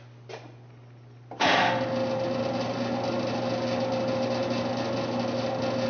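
Tsugami lathe started up: after a low steady hum, the spindle kicks in suddenly about a second in, then runs steadily at slow speed, about 300 rpm, with a steady tone over the machine noise.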